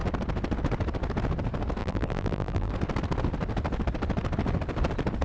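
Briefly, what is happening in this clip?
CSX coal train rolling by. For most of the clip it is a loud, dense rumble mixed with road and wind noise, heard while the coal hoppers are paced from a moving car.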